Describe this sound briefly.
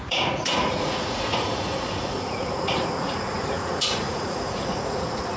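Metal grill tongs clicking and tapping in an SNS charcoal kettle grill while lit charcoal is moved around.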